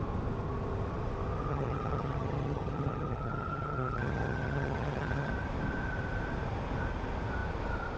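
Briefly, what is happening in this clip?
Motorcycle riding at steady road speed: the engine runs under a constant rush of wind noise.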